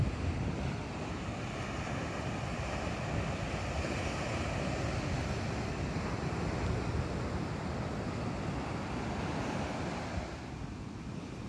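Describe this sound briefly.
Ocean surf breaking and foam washing up the beach, swelling and easing in a steady wash. Wind buffets the microphone in a low rumble.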